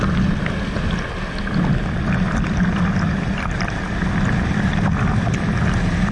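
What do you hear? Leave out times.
Water pouring over a weir onto a GoPro: a loud, steady rush of falling water right on the camera, with scattered sharp ticks.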